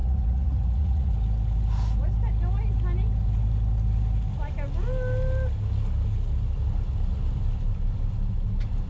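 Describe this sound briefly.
A 40-year-old trawler's inboard engine running steadily under way, a loud deep drone.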